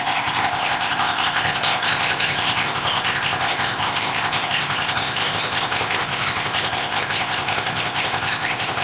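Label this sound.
motorcycle engine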